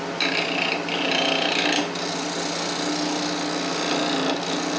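Wood lathe running with a steady motor hum while a bowl gouge cuts the leftover stub from a spinning wooden sphere. A hissing burst of cutting starts just under half a second in and lasts about a second and a half, then lighter tool contact continues over the hum.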